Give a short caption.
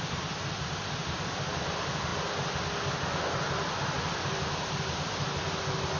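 Steady wind noise rushing over the microphone and through the trees.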